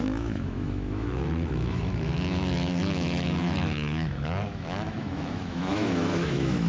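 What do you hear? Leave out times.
Dirt-bike engine revving sounds that rise and fall in pitch again and again, going along with toy dirt bike racing.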